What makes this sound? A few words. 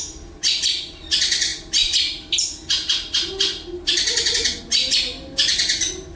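shrike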